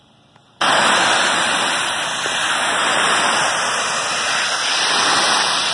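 Low-pressure washer wand with a multi-nozzle head spraying water onto a roof: a loud, steady hiss that starts abruptly about half a second in, after near quiet with a few faint clicks.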